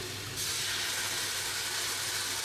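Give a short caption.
Food sizzling in hot fat.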